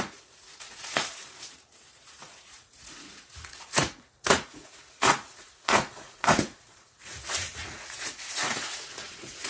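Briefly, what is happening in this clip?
Bubble wrap being cut and pulled off a package by hand: plastic crinkling and rustling, broken by many sharp, irregular crackles.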